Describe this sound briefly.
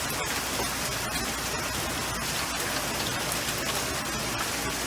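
Steady rain falling on leafy plants: a continuous hiss with many separate drop hits ticking through it, its level even throughout.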